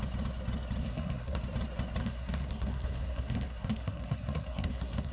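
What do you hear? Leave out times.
Harley-Davidson Heritage Classic 114's Milwaukee-Eight V-twin running through Rinehart exhausts at low speed, a steady, loping exhaust beat with no hard revving.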